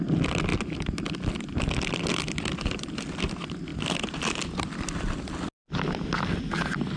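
Foil-lined plastic snack wrapper crinkling and tearing as hands pull it open, in many short irregular crackles. It breaks off in a moment of silence about five and a half seconds in, then more packet rustling follows.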